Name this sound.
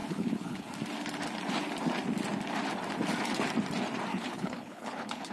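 wind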